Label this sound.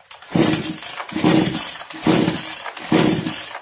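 chainsaw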